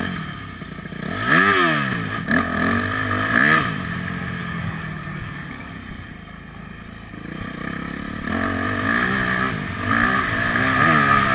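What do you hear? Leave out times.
Motocross bike engine revving up and falling back over and over as the throttle is opened and closed on a dirt track, with louder surges of acceleration several times.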